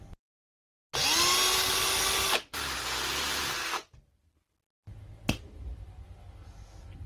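Handheld power drill running in two short bursts. The first spins up to a steady whine for about a second and a half. The second is rougher and lower, the drill working at the metal steering knuckle. A single sharp click comes later.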